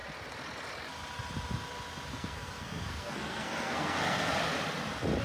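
Force Gurkha 4x4's diesel engine pulling the SUV up a soft sand slope, with wind on the microphone; the engine and sand noise build from about three seconds in as it climbs.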